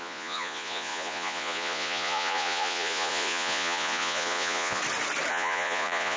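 Public fountain splashing steadily into its stone basin, a constant rush of falling water, with faint scattered voices of people on the square.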